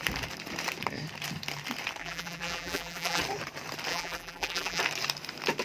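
Plastic shipping mailer bag crinkling and rustling with small, scattered crackles as fingers pick at it and pull it open.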